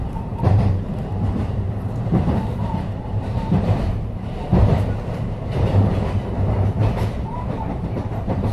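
Running noise heard inside a JR West 223 series 6000-subseries electric train moving slowly through station trackwork: a steady low rumble with the wheels knocking over rail joints and points every second or two, and a faint whining tone that comes and goes.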